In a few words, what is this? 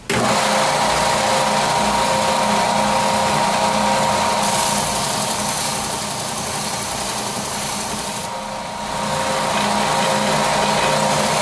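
belt sander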